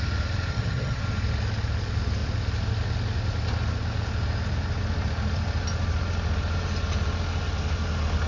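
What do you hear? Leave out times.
Small crawler bulldozer's diesel engine running steadily while the machine moves and pushes sand, a continuous low drone.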